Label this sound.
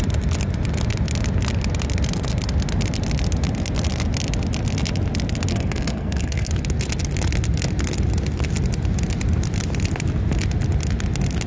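campfire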